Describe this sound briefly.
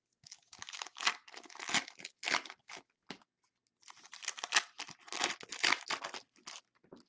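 Foil wrappers of 2017 Unparalleled Football trading-card packs being torn open one after another, with crinkling as the wrappers are pulled back and the cards slid out.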